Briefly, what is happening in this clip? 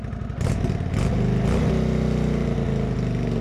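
Indian Springfield Dark Horse's V-twin engine.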